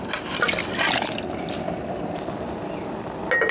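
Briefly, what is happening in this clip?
Clinks and small splashes of water in a cooking pot.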